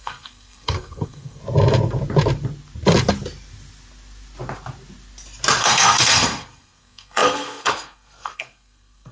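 Handling noises on a tabletop as a plastic tray of mung bean sprouts and a bowl are moved about: a series of short scrapes, rustles and knocks, loudest about five and a half to six and a half seconds in, trailing off into a few light clicks.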